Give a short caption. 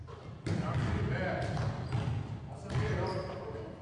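Basketballs bouncing on a hardwood gym floor.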